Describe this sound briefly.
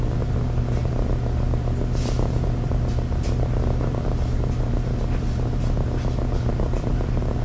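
Frigid EA 203 box fan running on low speed, heard through a microphone fixed right behind its motor: a steady electric motor hum over a low rumble, with scattered faint clicks.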